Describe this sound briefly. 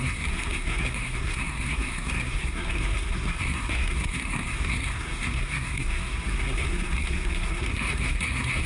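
Motorcycle cruising at a steady speed: an even engine drone under rushing wind, with no gear changes or revving.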